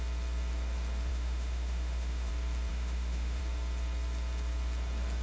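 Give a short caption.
Steady electrical mains hum with a stack of overtones, with a faint regular ticking over it; no sound from the fight itself is heard.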